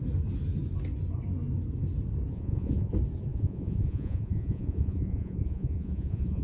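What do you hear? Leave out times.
DSB IR4 (Litra ER) electric multiple unit running on the line, a steady low rumble of wheels on track with faint scattered clicks.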